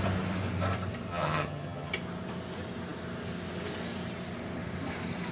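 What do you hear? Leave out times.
Steady low machine hum in a workshop, with a few light clicks and knocks scattered through it.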